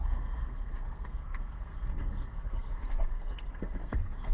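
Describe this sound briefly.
Steady low rumble of a parked vehicle's cab, with scattered small clicks and crinkles from a paper food wrapper being handled and a breakfast sandwich being eaten.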